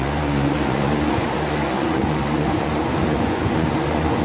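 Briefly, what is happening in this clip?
Electric fan running at full speed: a steady motor hum with the rush of air from the blades. It spins freely and strongly, with no rubbing noise, now that the loose bushing bracket that let the rotor stick to one side has been staked tight.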